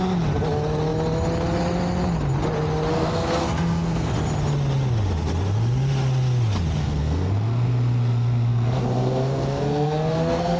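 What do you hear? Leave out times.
Suzuki sport motorcycle engine accelerating and slowing through the gears.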